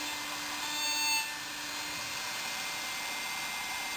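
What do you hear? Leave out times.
CNC milling machine's spindle driving a small end mill through aluminium plate under flood coolant: a steady whine with cutting noise.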